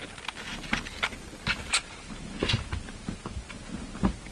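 Irregular soft scratches and rustles of kittens shifting about in a cardboard box as a hand strokes them, with one sharp click about two seconds in.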